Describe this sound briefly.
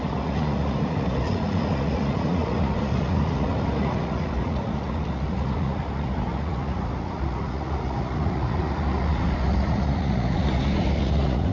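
Low, steady rumble of city traffic.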